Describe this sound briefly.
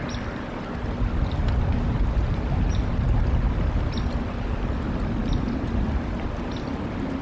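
Outdoor ambience at an eagle cam's microphone.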